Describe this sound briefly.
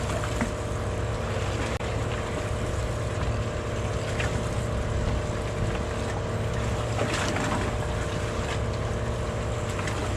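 Fishing boat's engine running steadily, a low hum with a steady higher whine over it, with a few faint knocks.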